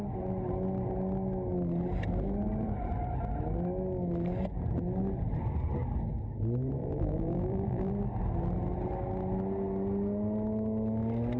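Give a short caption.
Mazda RX-8's twin-rotor Renesis rotary engine revving hard, its pitch rising and falling again and again as the car is thrown through donuts and drifts, heard from inside the cabin.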